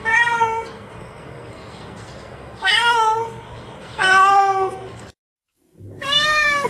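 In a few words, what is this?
cat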